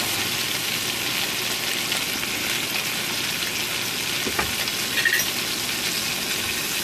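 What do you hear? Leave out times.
Butter sizzling and bubbling steadily in a frying pan, with a few sharp knocks from knife work on the cutting board.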